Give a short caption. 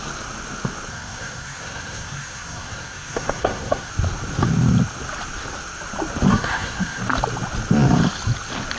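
Irregular knocks, bumps and scraping from an inflatable boat and its oars being handled and shoved through marsh vegetation into a water channel.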